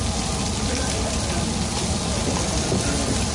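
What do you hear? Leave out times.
Meat sizzling on a tabletop Korean barbecue grill, a steady hiss.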